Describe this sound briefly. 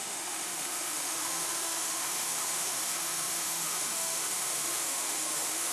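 Gas-powered walk-behind concrete scarifier running with its small engine at steady speed while its cutter drum chews into the concrete slab, giving a loud, continuous grinding rattle.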